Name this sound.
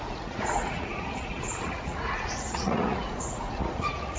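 animal chirp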